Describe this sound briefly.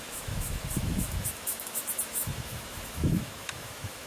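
Wind gusting on the microphone in several low bursts.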